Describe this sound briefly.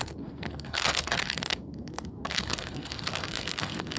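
Plastic packaging of a fidget toy set crinkling and tearing as it is unboxed.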